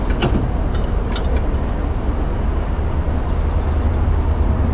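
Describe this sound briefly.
Steady low rumble of an idling truck engine.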